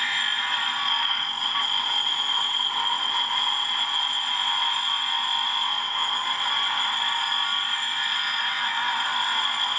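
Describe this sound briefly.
Cup grinding wheel on a belt-driven grinder spindle sharpening a dull round-nose lathe tool bit held against its face: a steady high grinding hiss with a high whine through it.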